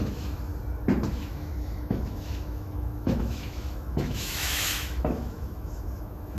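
High-heeled sandals clicking on a tiled floor, one step about every second at a slow walking pace, over a steady low hum. A brief hiss comes about four and a half seconds in.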